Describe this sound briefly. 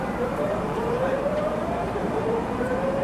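Tokyu 9000 series electric train accelerating from a stop, heard from inside the car: the GTO VVVF inverter whine rises steadily in pitch over the rumble of the running gear.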